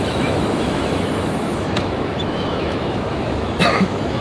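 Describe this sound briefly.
Steady wind and water noise on an open pier.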